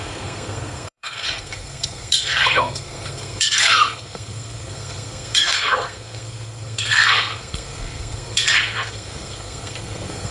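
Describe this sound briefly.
A metal spatula stirs and scrapes gemat (luqaimat) dough balls around a wok of hot oil, over the steady sizzle of deep-frying.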